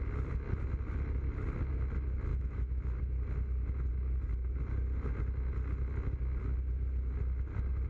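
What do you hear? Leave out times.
ATV engine running at a steady speed along a trail, a constant low drone heard from a camera mounted on the quad's front rack.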